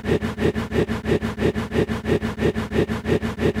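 A faint, steady low hum that pulses evenly about six times a second.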